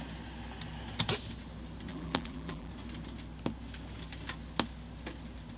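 Computer keyboard keys pressed one at a time: about eight separate sharp clicks, one or two a second, with a quick double click about one and a half seconds in, over a low steady hum.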